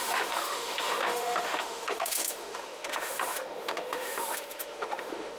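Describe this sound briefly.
Irregular clicks and light knocks of hand-tool work on a canoe's old wooden gunwale as the rotted gunwale is taken off.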